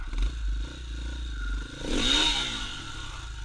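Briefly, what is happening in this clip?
KTM EXC 450 single-cylinder four-stroke enduro engine running under the rider's throttle on a rough trail.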